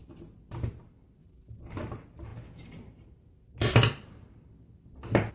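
Handling noises of a graphics card's metal heatsink and its plastic fans and cable clips on a wooden desk: scattered small clicks and rattles, with a louder clatter about four seconds in and another sharp knock near the end.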